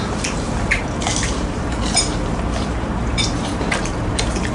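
Eating sounds from a fried-chicken meal: scattered short crackles and clicks of chewing and handling food, over a low steady hum.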